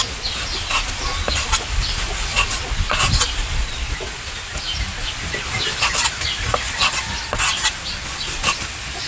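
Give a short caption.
Kitchen knife cutting raw beef on a wooden chopping board: faint slicing and scraping with irregular sharp taps of the blade on the wood.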